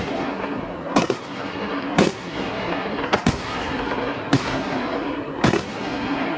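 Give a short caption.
Aerial firework shells bursting in quick succession.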